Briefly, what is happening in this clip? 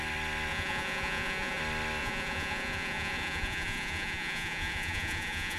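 Fantic TI sports moped's two-stroke engine running while riding, over a steady rushing noise.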